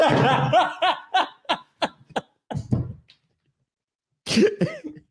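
Hearty laughter: a run of short, breathy bursts that trail off over about three seconds, then a brief pause and another short laugh near the end.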